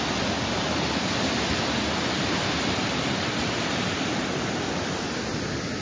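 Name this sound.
creek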